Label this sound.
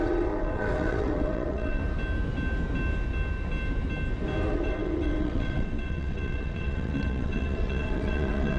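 train horn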